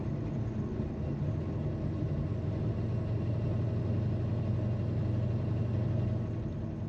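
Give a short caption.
A Plymouth Superbird's 543-cubic-inch V8 running steadily, heard from inside the cabin.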